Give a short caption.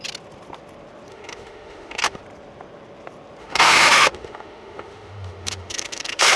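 Power drill running in short bursts, fixing softwood studwork timbers.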